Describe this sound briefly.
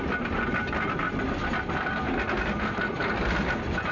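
1906 Advance steam traction engine running under way, with short blasts on its steam whistles.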